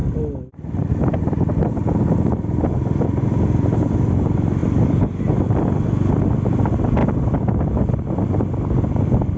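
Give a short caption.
Bajaj Pulsar NS200's single-cylinder engine running steadily as the bike is ridden, with heavy rumbling road and wind noise.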